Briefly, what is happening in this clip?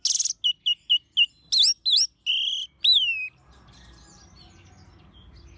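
Orange-headed thrush singing.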